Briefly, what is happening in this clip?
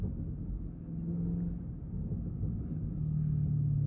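Supercharged V8 of a Chevrolet Camaro ZL1 1LE heard from inside the cabin while driving.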